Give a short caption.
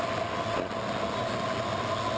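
Multirotor drone's electric motors and propellers humming steadily at a constant pitch, heard from the craft's own onboard camera.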